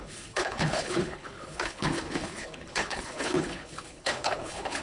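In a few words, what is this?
knocking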